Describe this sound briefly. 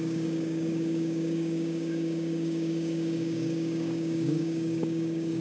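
L&T-Komatsu PC200 crawler excavator's diesel engine running with a steady drone.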